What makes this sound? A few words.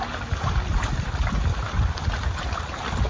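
cattle hooves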